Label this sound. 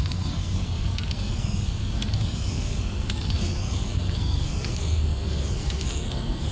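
spray can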